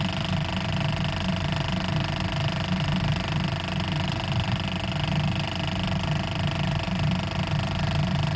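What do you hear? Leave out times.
A steady machine hum: a low rough buzz with several steady higher tones over it, unchanging in level.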